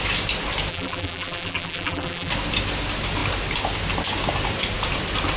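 Pit bull chewing raw chicken breast: faint, irregular clicking of teeth and mouth, with one slightly sharper click about three and a half seconds in.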